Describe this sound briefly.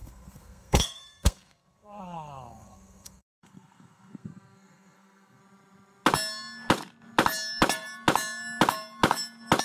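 Rifle shots fired at steel targets, each hit answered by a metallic clang and ring from the steel plate. Single shots come first.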